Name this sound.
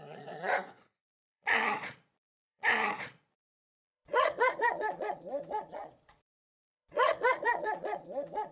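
dolphin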